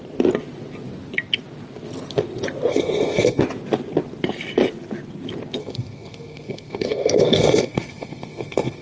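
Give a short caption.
Close-up biting and chewing of dry edible Ural clay: irregular sharp crunches as pieces break off, with crumbly chewing between them.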